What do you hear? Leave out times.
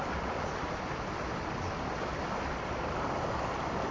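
Shallow rocky stream rushing and splashing around mossy boulders, a steady wash of water close to the microphone.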